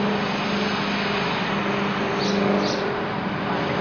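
Steady outdoor background noise with a low hum that stops about two-thirds of the way through, and two short high chirps a little past the middle.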